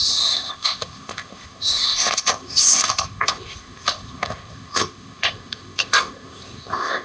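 A plastic squeeze tube of face mask being handled: soft rustling and crinkling, then a run of sharp clicks, the loudest about six seconds in.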